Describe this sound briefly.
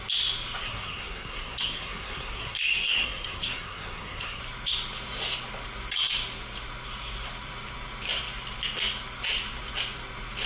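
A person biting and chewing a pickle: scattered wet crunches and mouth clicks over a steady low hum.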